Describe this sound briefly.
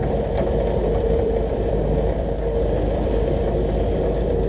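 Demolition derby car's engine running steadily at low revs, heard loudly from close by on its hood, with an even rumble and a steady drone that does not rise or fall.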